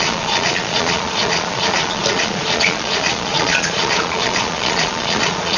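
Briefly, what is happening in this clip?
Quarter-scale Rider-Ericsson hot air pumping engine running slowly: faint mechanical ticking from its moving parts and water dripping from its pump spout into a bucket.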